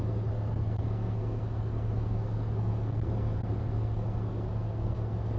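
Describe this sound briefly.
Truck engine running, a steady low hum heard from inside the cab.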